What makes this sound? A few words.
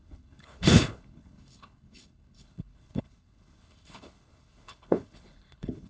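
billhook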